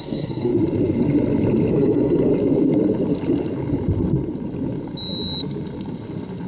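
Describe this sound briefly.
A scuba diver's breathing heard underwater through the camera housing: a hiss on each inhale from the regulator.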